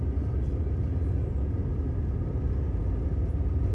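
Airbus A320neo's CFM LEAP-1A engines at takeoff power, heard inside the cabin as a loud, steady rumble with a faint whine.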